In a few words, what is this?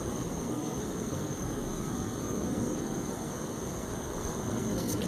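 thunderstorm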